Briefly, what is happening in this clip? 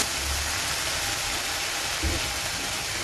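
Hot oil sizzling in an aluminium wok.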